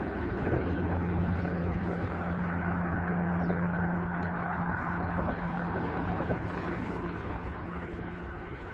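Traffic crossing the highway bridge overhead: a steady road rumble with a low hum that slowly fades over the last few seconds.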